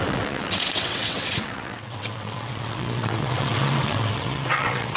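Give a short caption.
Electric arc welding on a steel gate frame: the arc crackles and spits irregularly.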